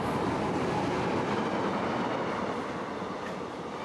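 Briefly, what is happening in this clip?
Korail Saemaeul-ho passenger train passing through a station at speed.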